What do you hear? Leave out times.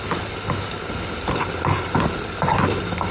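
Metal spoon stirring sautéed collard greens and flaked corn flour in a nonstick frying pan: irregular scrapes and taps against the pan, over a faint sizzle.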